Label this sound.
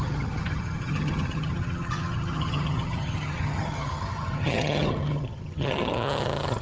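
car exhaust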